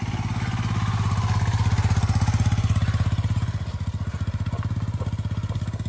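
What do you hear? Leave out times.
Motorcycle engine running under load on a rough dirt track, its note swelling and easing with the throttle.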